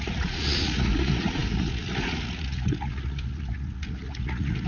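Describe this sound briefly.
Water lapping and gurgling against the hull of a slowly moving boat in choppy water.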